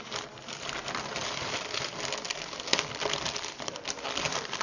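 Packaging rustling and crinkling as a package is handled and opened, with many small clicks and a sharper crack near the end.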